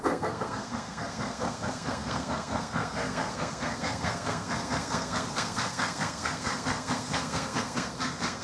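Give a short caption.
Hunslet Austerity 0-6-0 saddle-tank steam locomotive hauling a goods train: fast, steady exhaust beats, steam hissing and wagon wheels clicking over rail joints as the train passes close.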